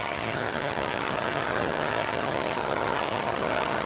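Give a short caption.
Several moped engines buzzing together on a group ride, their pitch drifting up and down with the throttle over a steady rush of noise.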